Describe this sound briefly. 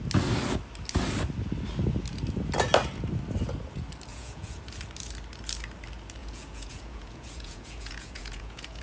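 Aerosol spray paint cans hissing in many short bursts onto a canvas. A few loud, sharp metallic knocks of the cans being handled stand out over the spray.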